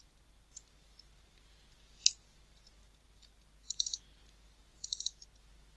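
Sparse computer keyboard clicks from code being typed: a single keystroke about two seconds in, then short quick flurries of keystrokes near four and five seconds.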